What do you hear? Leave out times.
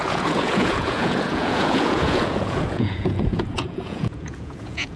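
Small waves washing and fizzing around a MAG M2 plastic pedal kayak as it is pushed out through shallow surf, with wind on the microphone.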